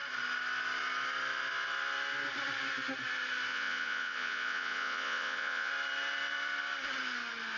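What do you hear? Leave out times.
LMP2 prototype race car's engine at racing speed, heard from the cockpit.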